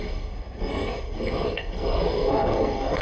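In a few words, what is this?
hand tools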